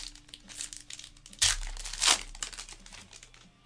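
Foil wrapper of a Panini Chronicles Draft basketball card pack crinkling as it is torn open by hand, with two sharper, louder rips near the middle.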